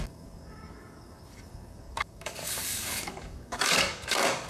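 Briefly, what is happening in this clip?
Hands handling a plastic RC model truck and a small stick-on license plate: scattered clicks and rustles.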